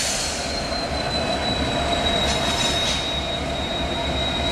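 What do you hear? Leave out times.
Freight train wheels squealing against the rails as the train rolls slowly past, a long high squeal that drifts slowly in pitch over the low rumble of the diesel locomotives.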